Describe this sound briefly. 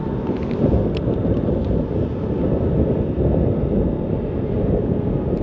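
Wind buffeting the microphone: a steady low rumble.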